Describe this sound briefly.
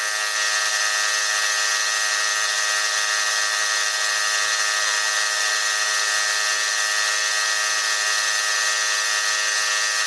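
Milling machine with a thread-milling attachment running at a steady speed, giving a steady whine as a rotating cutter mills a thread on a workpiece that turns slowly in the attachment's three-jaw chuck.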